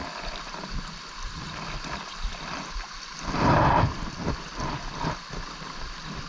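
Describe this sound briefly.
Small stream flowing: a steady rush of running water.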